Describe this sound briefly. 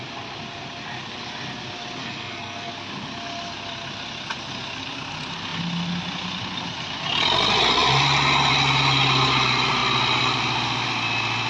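Belarus tractor diesel engines running while working front loaders, the engine revving up several times.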